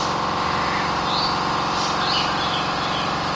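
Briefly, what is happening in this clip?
Birds chirping now and then over a steady background hum.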